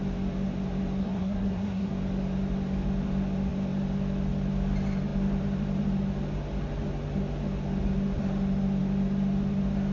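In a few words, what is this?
bus engine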